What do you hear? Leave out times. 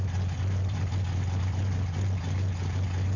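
Drag racing cars' engines running steadily on the starting line.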